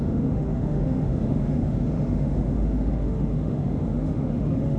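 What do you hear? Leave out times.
Steady drone inside the cabin of a Boeing 737-800 in flight: the CFM56-7B engines' low hum under the rumble of airflow past the fuselage.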